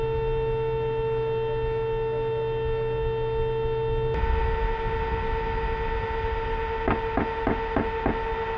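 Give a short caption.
Distant bursts of fire from a Bradley fighting vehicle's 25 mm chain gun.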